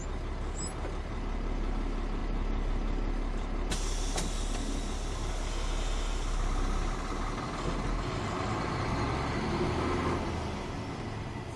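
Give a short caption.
Caterpillar 3406 inline-six diesel of a 1994 Ford L9000 truck running as the truck drives along. The engine note swells and dips a little as it goes.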